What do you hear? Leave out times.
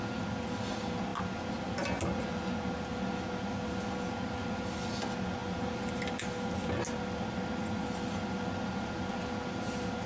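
Steady mechanical hum, like a small fan or motor, with a handful of light sharp clicks scattered through it.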